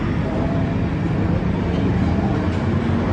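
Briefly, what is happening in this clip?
Busy street traffic, with scooters and cars passing close by in a steady din of engines and tyres.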